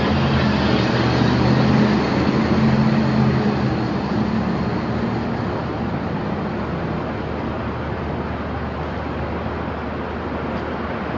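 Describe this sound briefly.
Street traffic.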